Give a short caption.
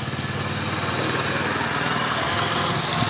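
A small motorcycle engine running.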